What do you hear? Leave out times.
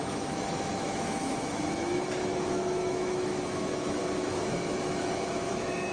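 Maka PE70 CNC router running.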